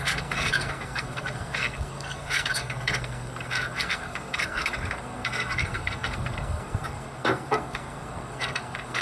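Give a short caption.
Metal tools clinking, scraping and ticking against a trailer wheel hub as the wheel is fitted and its lug nuts are turned by hand with a wrench.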